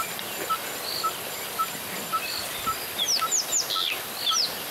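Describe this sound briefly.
Wild birds calling.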